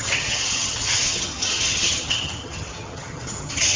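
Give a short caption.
Soft rustling and handling noises.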